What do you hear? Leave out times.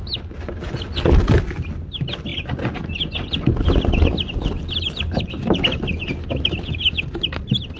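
A brood of Wyandotte chicks peeping continuously: many short, high, falling cheeps overlapping one another. A few louder rustles and knocks cut in.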